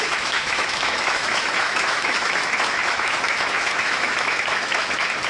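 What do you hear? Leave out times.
Audience applauding steadily.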